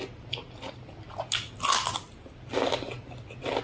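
Close-up crunching as a person bites into and chews a crisp raw vegetable: a string of short crunches, the loudest bite about two seconds in.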